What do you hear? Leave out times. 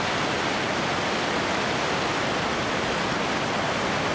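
Merced River rapids rushing.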